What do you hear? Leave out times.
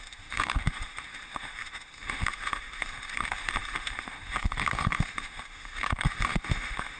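Mountain bike running fast over loose slate rock: a constant rattle and clatter of tyres and frame, with frequent sharp knocks as the wheels hit stones.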